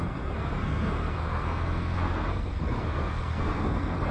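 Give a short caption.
KTM Duke 200's single-cylinder engine running as the bike is ridden through traffic, mixed with the rush of riding wind on the action camera's microphone.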